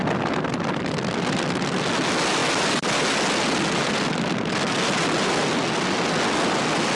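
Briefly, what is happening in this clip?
Steady rushing road and wind noise from a car driving at highway speed.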